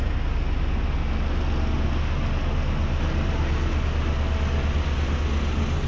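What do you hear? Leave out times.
Diesel engine of a 2005 Ingersoll Rand SD-100D 84-inch single-drum roller running steadily with a deep, even hum as the machine drives across the dirt.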